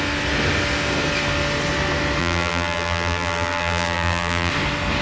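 Steady engine hum with a low rumble and several held tones.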